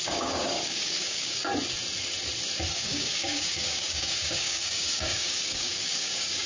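Cucumber slices sizzling as they stir-fry with garlic in a frying pan, with a wooden spatula scraping and stirring through them. A few sharp knocks of the utensils against the pan, the clearest about a second in and another late on.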